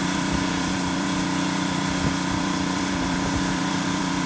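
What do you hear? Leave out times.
Pyke rail crane's engine running steadily at a low, even speed.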